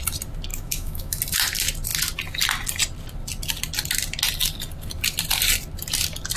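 Foil wrapper of a trading-card pack being crinkled and torn open by hand: a run of sharp crackling rustles, several a second.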